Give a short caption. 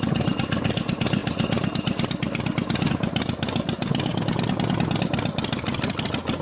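Custom chopper motorcycle's engine running steadily while riding.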